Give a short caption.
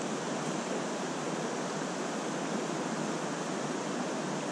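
Steady rush of flowing stream water running over a riffle.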